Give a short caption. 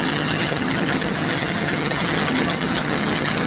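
Motorised scroll saw running steadily, its thin blade stroking rapidly up and down as it cuts a small round hole through a panel.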